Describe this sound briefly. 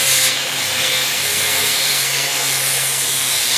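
A steady, loud hiss over a low hum.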